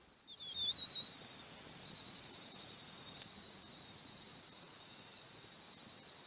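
Stainless steel camp kettle whistling at the boil through a wooden whistle fitted on its spout. A single high, steady whistle starts about half a second in, rising slightly at first, then holds with a slight waver.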